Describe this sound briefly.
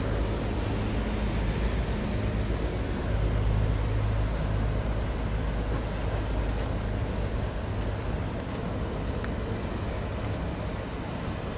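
Engines of a Hellenic Seaways high-speed passenger catamaran passing close, a steady low drone over the rush of its wake.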